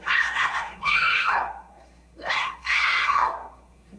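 A person screaming over and over: five or six short, high-pitched screams in quick pairs, each falling off in pitch at its end.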